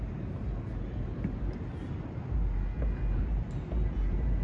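Outdoor city ambience heard from a high balcony: wind rumbling on the microphone, heavier and gustier from about halfway through, over a steady city hum, with a few faint far-off pops of distant fireworks.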